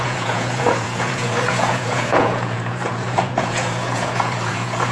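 Small knocks, clicks and light rustling from handling a plastic tub of liquid homemade soap and a plastic-lined loaf mold, with one sharper knock about two seconds in; near the end a spatula stirs the soap in the tub.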